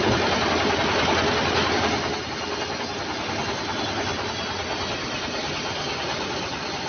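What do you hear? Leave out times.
Horizontal single-cylinder diesel engine running steadily under load, driving a sawmill band saw while a log is fed through the blade.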